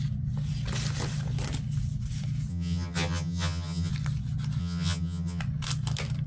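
Paper sticker sheets handled by hand: crinkling, quick clicks and tearing-like crackles as stickers are peeled from their backing and pressed onto a planner page, over a steady low hum.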